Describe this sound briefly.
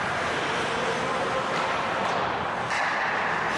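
Ice hockey game sound in a rink: a steady loud din of play and spectators, broken by several sharp knocks of sticks and puck.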